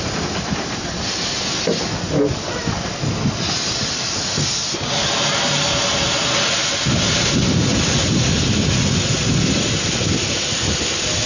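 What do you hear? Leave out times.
Saddle-tank steam locomotive No. 14 Charwelton moving slowly past close by. Steam hisses and grows steadily louder as it draws near, with a few metallic knocks.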